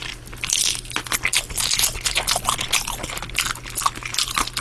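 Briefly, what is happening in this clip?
Close-miked crunching and chewing of Korean seasoned (yangnyeom) fried chicken: a drumstick bitten into.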